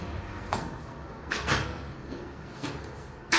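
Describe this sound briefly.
Irregular knocks and scrapes of hand tools on masonry and rubble during renovation work, with denser runs of scraping at a couple of points.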